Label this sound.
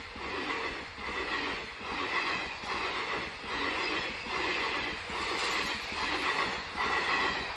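train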